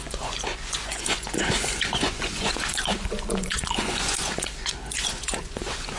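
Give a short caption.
Close-miked chewing of rambutan fruit flesh: irregular wet mouth clicks and soft squelches as the fruit is bitten and chewed.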